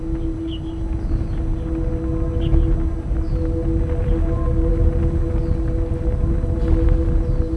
水防道路五段, Zhubei City - wind and Iron railings
On the bank, wind, Iron railings, sound of birds
Zoom H2n MS+XY